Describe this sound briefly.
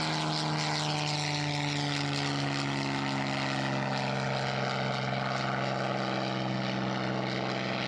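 Supermarine Spitfire's V12 piston engine running hard as the fighter climbs away just after takeoff.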